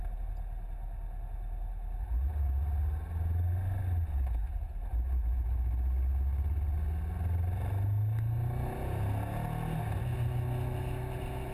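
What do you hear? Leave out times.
2013 Honda CBR500R's parallel-twin engine through a Two Brothers aftermarket exhaust, under way on the road.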